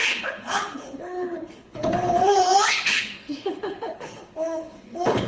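Seven-month-old baby laughing in bursts of short repeated 'ha ha ha' sounds, with a longer wavering laugh about two seconds in.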